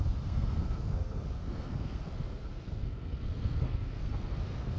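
Wind buffeting a paraglider's helmet- or harness-mounted GoPro microphone in flight: a loud, steady, low rumble of airflow.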